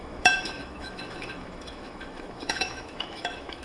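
Metal fork clinking against a ceramic pasta bowl as spaghetti is twirled: one sharp ringing clink about half a second in, then several lighter clinks in the second half.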